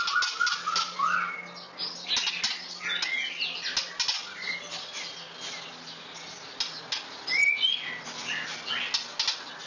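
A caged white-rumped shama giving short chirps and whistles amid many sharp clicks and taps, busiest in the first half.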